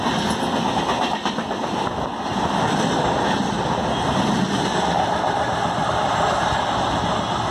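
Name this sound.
train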